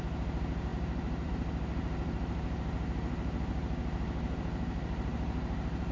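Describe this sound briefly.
A steady low electrical hum that does not change at all; no stitching bursts or other events are heard.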